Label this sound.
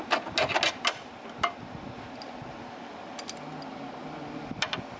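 ratchet wrench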